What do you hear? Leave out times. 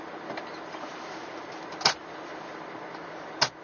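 Steady hum and noise of a ferry's car deck as vehicles drive off.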